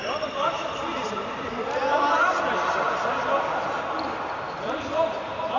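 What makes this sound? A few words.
basketball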